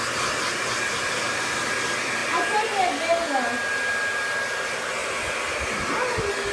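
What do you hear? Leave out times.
Hair dryer running steadily with a thin high whine, while a kitten mews in three short bouts.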